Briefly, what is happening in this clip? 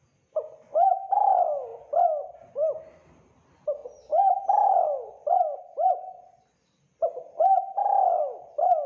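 Spotted dove (tekukur) cooing.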